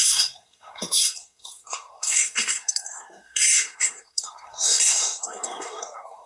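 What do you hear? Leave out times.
A metal fork clinking and scraping on a ceramic plate as chowmein noodles are scooped up, with close chewing in between.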